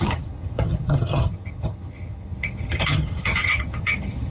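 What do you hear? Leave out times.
Plastic parts of a bathroom exhaust fan being handled and fitted together: irregular clicks and knocks as the front cover is set onto the housing and the plastic fan blade is pushed onto the motor shaft.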